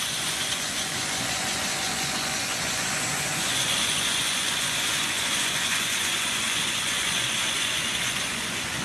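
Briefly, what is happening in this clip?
Machinery of a brake fluid bottling line running: a steady mechanical din with long stretches of high hiss.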